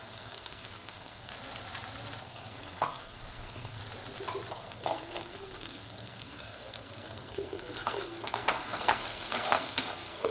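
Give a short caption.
Spiced masala paste sizzling steadily as it fries in a kadai.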